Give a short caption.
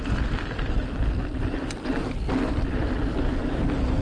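Mountain bike being ridden along a rough wooded trail.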